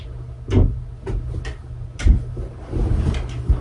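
A few soft thumps and knocks, about a second in, past two seconds, and twice near the end, with light rustling in between, as things are moved about on a bed.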